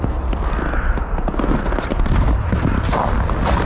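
Footsteps crunching in snow as someone walks at an even pace, about two or three steps a second, over a steady low rumble.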